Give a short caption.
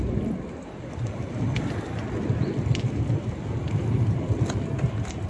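Strong wind buffeting the microphone as a steady low rumble, with traffic noise and a few faint clicks over it.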